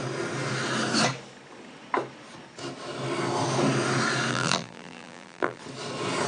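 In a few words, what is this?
beading tool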